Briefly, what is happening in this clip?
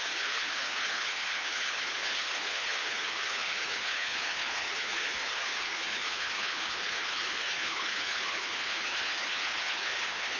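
Hose-fed spray gun spraying wet spackle onto a wall: a steady, unbroken hiss of air and spray.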